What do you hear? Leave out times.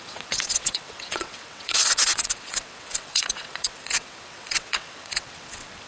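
Scattered metallic clicks and knocks of a spanner and bolts as the steel front plate of a test chamber is bolted down, some in quick clusters.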